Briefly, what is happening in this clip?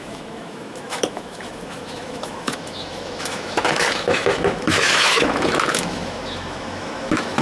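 Small hand trowel scooping loose potting soil out of a plastic basin and spreading it over a planter.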